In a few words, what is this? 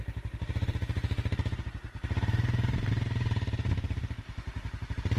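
quad engine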